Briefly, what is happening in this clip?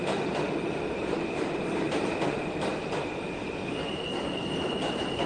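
New York City subway train running, heard from inside the car: a steady rumble of wheels on rail with clicks over the rail joints.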